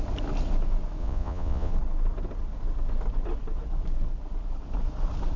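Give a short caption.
Steady low rumble of a car driving, heard from inside the cabin, with a few short knocks and rattles scattered through.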